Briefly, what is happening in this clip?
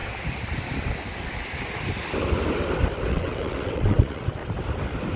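Ocean surf breaking and washing over shoreline rocks, with wind buffeting the microphone.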